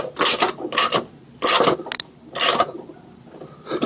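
Socket ratchet wrench clicking in short bursts, about one every half second, as it is swung back and forth to tighten a fastener. It pauses for about a second late on, then clicks once more near the end.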